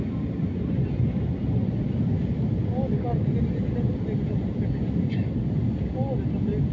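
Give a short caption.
Steady, loud rumble of an airliner's jet engines and rushing air, heard from inside the passenger cabin during takeoff and the initial climb. Faint voices come and go over it.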